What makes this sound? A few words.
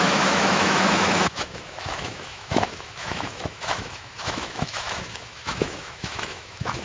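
footsteps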